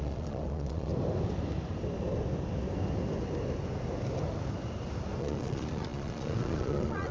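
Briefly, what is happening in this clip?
Indistinct murmuring voices of a group of people talking among themselves outdoors, over a steady low rumble.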